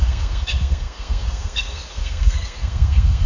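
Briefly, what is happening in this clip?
Forest background of scattered short, high chirps from small birds.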